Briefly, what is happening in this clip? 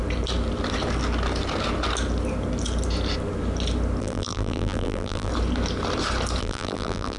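Close-miked chewing of French fries dipped in ketchup.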